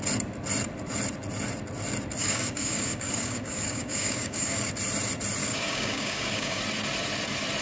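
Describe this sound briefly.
Metal lathe turning the steel rod of a hydraulic ejector cylinder while a cutting tool machines out a crack where the rod joins its eye, a continuous scraping cutting sound.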